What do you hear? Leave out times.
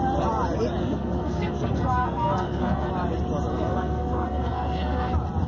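Motorway coach running at speed, heard inside the cabin: a steady low engine and road rumble.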